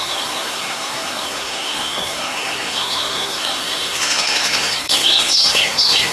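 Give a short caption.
Wild songbirds singing and calling. A falling cascade of notes opens.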